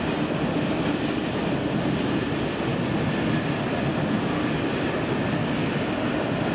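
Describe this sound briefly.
Freight train of covered grain hopper wagons rolling past close by: a loud, steady rumble and rattle of steel wheels on the rails.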